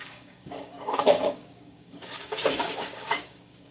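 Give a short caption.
Irregular rustling and clattering noises in several short bursts.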